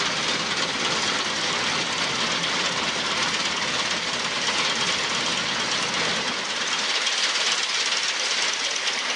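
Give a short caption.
Dronningborg D1250 combine harvester running while it cuts wheat: a loud, steady mechanical din of engine and harvesting machinery.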